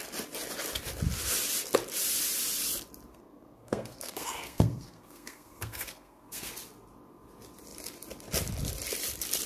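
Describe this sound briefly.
Plastic packaging sleeve around a new laptop rustling and crinkling as it is handled, with a couple of sharp knocks of packaging against the table.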